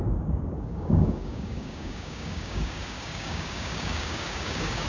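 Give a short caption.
Thunderstorm.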